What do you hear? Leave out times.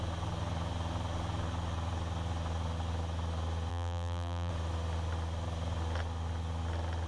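Cessna 152's four-cylinder Lycoming engine and propeller droning steadily in flight, heard from inside the cockpit with airflow rushing over the cabin.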